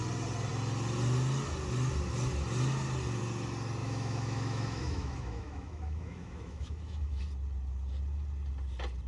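Small-block V8 in a Willys M38A1 jeep, revving unevenly under load as it crawls up a rock ledge, then settling to a lower steady idle about four and a half seconds in. A short sharp knock near the end.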